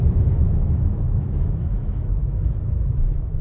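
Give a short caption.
Low, steady rumble inside the carriage of an Avanti West Coast Pendolino electric train running on the rails, with a faint steady hum over it.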